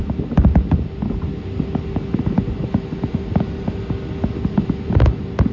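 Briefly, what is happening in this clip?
Fireworks bursting.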